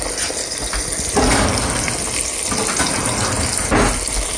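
Eggs frying in oil in a stainless steel pan: a steady sizzling hiss, with one sharp knock about four seconds in.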